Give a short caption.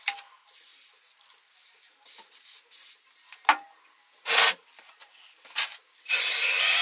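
Electric power tool, drill-like, run in repeated short bursts and a few longer steady runs, each with a steady high whine.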